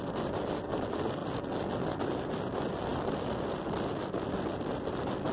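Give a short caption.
Small aluminium boat under way at speed: the outboard motor running steadily, mixed with wind buffeting the microphone.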